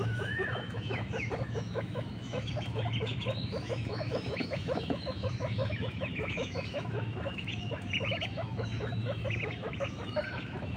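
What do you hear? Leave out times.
A group of ducklings peeping continuously, many short high-pitched peeps overlapping, some with small upward glides.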